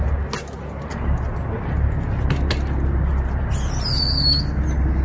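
Wind rumbling on the phone's microphone and BMX tyres rolling on concrete as the filmer rides, with a few sharp clicks. A short high squeak comes about four seconds in.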